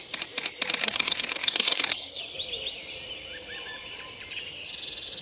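Camera shutter firing: a few single clicks, then a rapid continuous burst lasting just over a second. Then a small bird sings quick chirping, whistled phrases for about three seconds.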